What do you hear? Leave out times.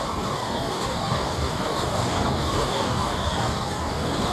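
Steady rush of white water churned along the hull of a moving boat, mixed with wind buffeting the microphone.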